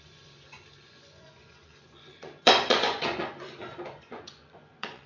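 Metal spoon clanking and scraping against a steel pan while stirring a wet vegetable mix: one loud clank just under two and a half seconds in, then a run of lighter knocks and scrapes.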